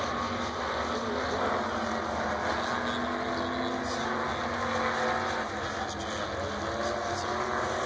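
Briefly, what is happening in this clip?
A field of pure stock race cars racing on a dirt oval, several engines running hard at once in a loud, steady din. Their notes waver up and down as the cars lift and accelerate through the turns.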